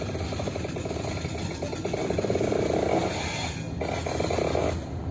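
Diesel freight locomotives, a KCSM GP22ECO leading a GP38-2, passing close by with a rapid, rattling clatter that grows loudest about two and a half to three and a half seconds in.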